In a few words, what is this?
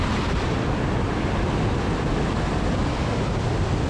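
waterfall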